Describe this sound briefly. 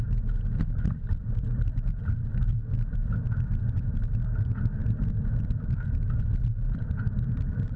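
Steady wind rumble on the camera microphone, with the crunch of wheels rolling over a dirt track, as a dog pulls its rider along.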